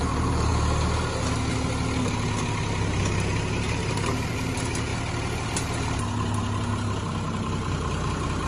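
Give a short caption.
Massey Ferguson 399 tractor's six-cylinder Perkins diesel running steadily under load, its note shifting a little as the front loader works.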